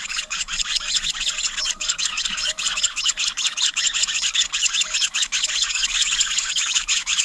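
Red-billed leiothrix nestlings begging: a steady, rapid, high-pitched chatter of many short overlapping calls.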